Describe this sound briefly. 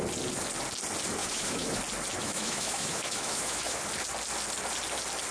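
Steady rain falling.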